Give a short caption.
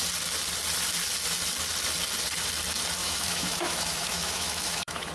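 Diced red onion sizzling in oil in a nonstick frying pan, with a few sharp spatula taps.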